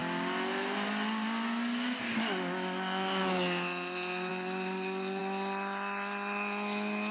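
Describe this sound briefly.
Peugeot 106 rally car engine at full throttle, revving up through the gears with a quick drop in pitch at each upshift.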